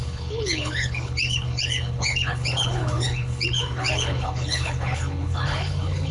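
Small birds chirping: a quick run of short, high, repeated calls, densest in the first half, over a steady low hum.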